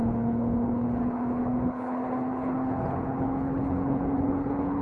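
Car engine heard from inside the cabin, its note rising slowly and steadily as the car gathers speed, over low road rumble.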